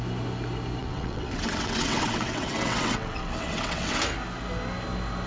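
Electric sewing machine running, stitching in a concealed zipper on a pillow cover. Its steady hum changes about one and a half seconds in, where a noisier stretch of a second or so begins.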